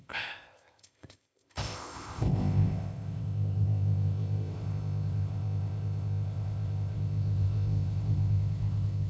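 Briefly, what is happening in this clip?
A few clicks.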